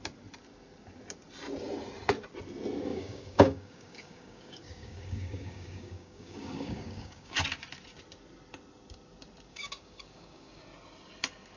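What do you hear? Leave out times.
Craft knife cutting printed card along a steel ruler, in irregular scraping strokes, with paper rustling and several sharp taps and clicks as the ruler and card are handled.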